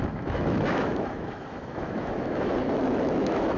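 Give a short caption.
Wind rushing over the microphone of a camera carried by a moving snowboarder, mixed with the snowboard scraping over packed snow.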